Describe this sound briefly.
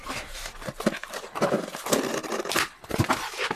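Cardboard box being handled and opened: rustling and scraping of the cardboard flaps, with a few sharp knocks and taps.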